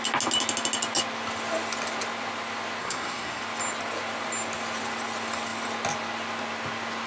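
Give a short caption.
Wire whisk stirring a creamy mixture in a stainless steel pot, its wires clicking against the pot.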